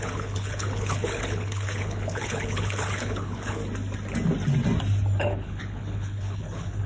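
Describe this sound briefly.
Early Hotpoint Empress washing machine running, its agitator churning and sloshing the water over a steady low motor hum.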